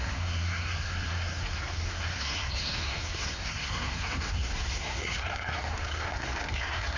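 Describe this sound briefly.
Bicycle rolling along a dirt trail: tyres on dirt and rattles and clicks from the bike over bumps, with wind rumbling on the microphone.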